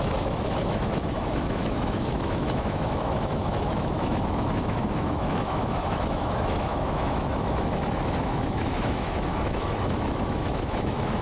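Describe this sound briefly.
Indian Railways express train, the Renigunta–Mysuru SF Express, running along the line: a steady, loud noise of the moving train with wind on the microphone.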